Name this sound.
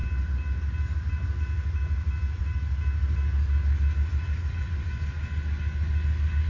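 locomotive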